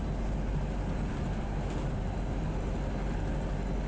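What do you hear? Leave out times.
Van Hool AG300T trolleybus's auxiliary diesel engine running while the bus drives, heard from inside the passenger cabin.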